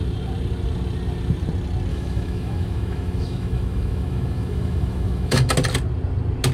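Onkyo K-505X cassette deck's tape transport running with a steady low motor hum. A quick run of mechanical clicks comes about five seconds in and more near the end as the auto-reverse mechanism switches the tape's direction.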